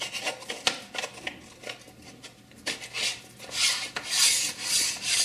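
Light clicks and taps as the Pano Pro lens is fitted against the adapter's mount bracket. From about halfway there is a run of rasping, scraping rubs, repeating about twice a second, as the lens's 67 mm thread is screwed onto the bracket.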